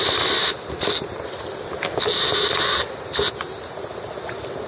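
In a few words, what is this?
camera zoom motor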